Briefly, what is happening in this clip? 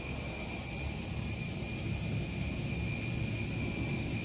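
Airport ramp noise: a steady, high turbine whine over a low rumble from a running aircraft turbine engine.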